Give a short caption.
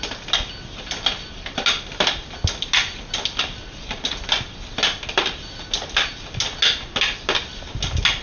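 Hockey puck and stick blade clacking on a SuperDeker stickhandling trainer pad.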